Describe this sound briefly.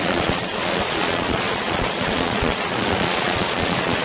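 A Polaris Rush Pro-R snowmobile's two-stroke engine running at a steady cruising speed, mostly buried under a continuous rush of wind on the microphone.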